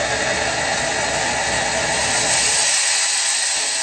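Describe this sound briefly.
Clatronic ES-2243 steam espresso maker running, its boiling water and steam hissing and sputtering out into the jug.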